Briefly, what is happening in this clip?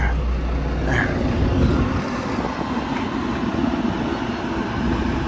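Excavator diesel engine running steadily at a work site.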